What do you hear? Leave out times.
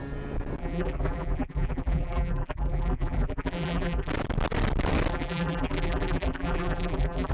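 Heavy wind buffeting on the camera's microphone as the vehicle pulls away and gathers speed, over a low engine drone.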